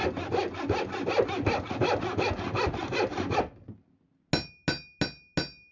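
Fast, even sawing strokes, about six a second, stopping about three and a half seconds in. Then four sharp metallic strikes about a third of a second apart, each left ringing.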